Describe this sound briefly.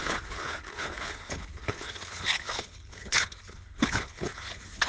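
A pickaxe and a steel digging fork work into rock and loose shingle, with repeated irregular clinks and knocks of metal on stone and the crunch and scrape of stones being levered loose.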